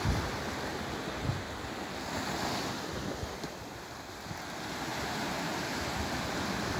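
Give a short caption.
Small waves breaking and washing up a sandy beach.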